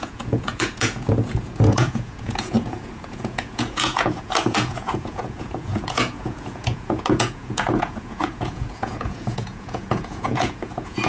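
Plastic battery-compartment cover of a portable multiband radio being pushed and slid against the plastic case, making irregular clicks, taps and scrapes. The cover is hard to seat over the D cells, so it takes many tries.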